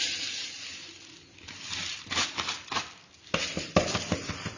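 Raw rice grains poured from a plastic strainer into a hot, dry metal pan: a hissing rush of grains that fades out within about the first second, followed by scattered light clicks and taps as the last grains drop and the strainer is handled over the pan.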